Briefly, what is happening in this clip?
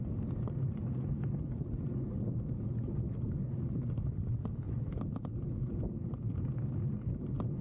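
Mountain bike rolling over a bumpy grass trail: a steady low rumble with constant rattling and knocking from a handlebar camera on a loose mount, and wind on the microphone.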